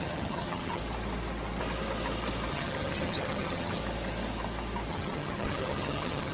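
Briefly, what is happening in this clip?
Heavy diesel engine running steadily at a constant speed.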